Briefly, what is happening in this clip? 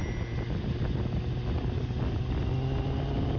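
Honda CBR650R's inline-four engine with a loud aftermarket JP exhaust pulling under way, its note rising slowly as the bike gathers speed, with wind rushing over the microphone.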